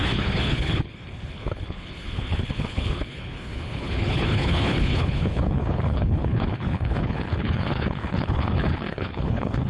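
Wind rushing and buffeting the microphone of a moving motorcycle, over the running engine and road noise. The buffeting eases briefly about one and a half seconds in and grows heavier after about five.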